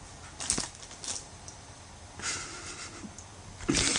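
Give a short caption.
Handling noise from a camera being moved about: scattered clicks and knocks with short rustling bursts.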